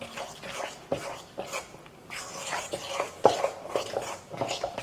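A fork stirring a sticky flour-and-water dough in a stainless steel bowl: irregular scraping and clicking of the fork against the metal, several strokes a second.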